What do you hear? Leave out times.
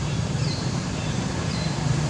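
A motor runs steadily with a low drone, like a vehicle engine.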